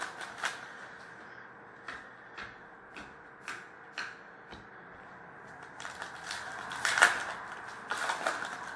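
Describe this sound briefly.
Panini Prizm hockey card packs being torn open and the cards handled and sorted by hand.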